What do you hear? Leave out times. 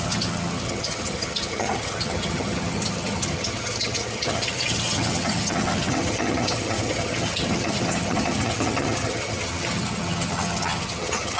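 Onion and gram-flour fritters shallow-frying in a little oil in a kadhai: a steady sizzle with scattered crackling pops.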